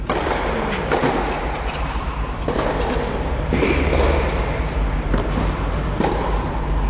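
Tennis rally on clay: a serve followed by racket-on-ball strikes, about six sharp hits spaced a second or so apart, each echoing in an indoor dome over a steady low hum.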